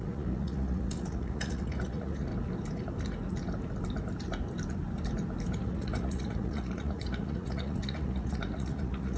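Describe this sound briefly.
A dog lapping water from a bowl in a long, continuous drink: faint, quick wet clicks of the tongue, the heavy thirst that diuretics for congestive heart failure bring on.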